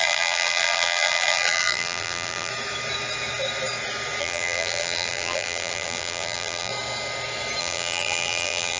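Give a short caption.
Handheld craft heat gun blowing.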